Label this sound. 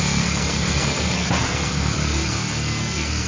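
engine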